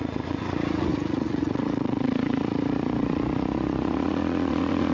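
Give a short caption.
Kawasaki KLR650's single-cylinder four-stroke engine running under way, steady.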